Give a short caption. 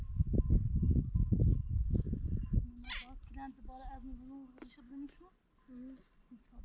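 A cricket chirps steadily throughout in high, evenly spaced pulses.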